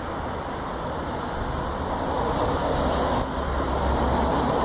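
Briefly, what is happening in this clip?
Steady urban background noise of road traffic.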